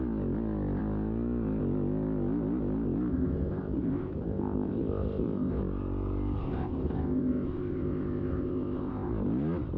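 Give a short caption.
Yamaha dirt bike engine revving up and down as it is ridden along a hilly dirt trail, its pitch rising and falling again and again with throttle and gear changes.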